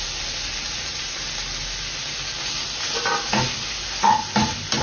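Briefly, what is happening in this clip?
Canned tuna, onion and green chili frying in oil in a frying pan, a steady sizzle as the filling is fried until well done.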